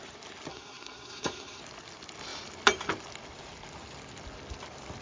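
Penang curry simmering in a wok over a portable gas burner: a steady bubbling hiss. Three sharp knocks sound over it, the loudest about two and a half seconds in.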